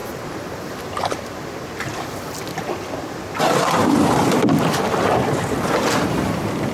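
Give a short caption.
Canoe on a river: water rippling and splashing around the hull with paddle strokes.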